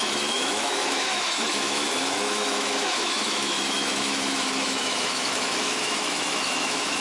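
Nissan RB25DET turbocharged straight-six running, its engine speed rising and falling a few times. It still has the misfire the owner is chasing, and it is not yet at operating temperature.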